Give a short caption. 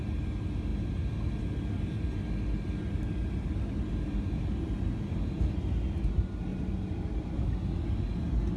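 Cabin sound of a Boeing 737-800 landing: the CFM56 jet engines and rushing air make a loud steady roar.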